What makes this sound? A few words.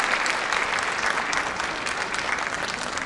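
audience applause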